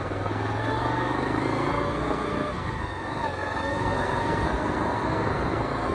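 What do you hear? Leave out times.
Motorcycle engine running as the bike rides along, heard from on board.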